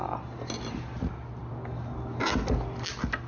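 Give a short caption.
Clear plastic honeycomb container and lid clicking and clinking against a small glass dish as they are handled.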